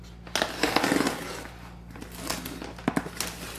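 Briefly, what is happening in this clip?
Packing tape being picked at, torn and slit on a cardboard shipping box, with scrapes and taps of hands on the cardboard.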